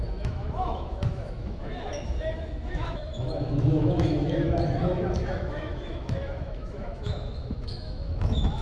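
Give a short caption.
A basketball bouncing on a hardwood gym floor during play, with many indistinct voices echoing in a large gymnasium.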